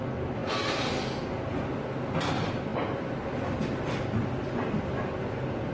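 A lifter's short hissing breath about half a second in, then one sharp knock, the loudest sound, and a few lighter clicks as a loaded barbell is walked out of a squat rack.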